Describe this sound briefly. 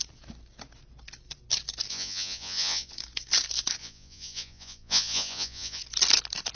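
Trading card pack wrapping torn open and crinkled by hand.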